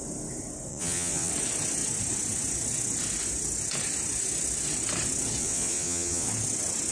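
Leaves being picked by hand from a tree branch, with a sharp snap about three and a half seconds in and a fainter one a second later, over a steady high hiss.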